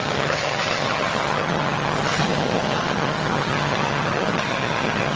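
Ice hockey game in play: steady rink noise of skates scraping on the ice, with a few sharp knocks of stick and puck, the strongest about two seconds in.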